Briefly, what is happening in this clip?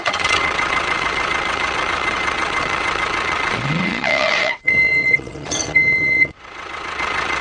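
Tractor engine running steadily.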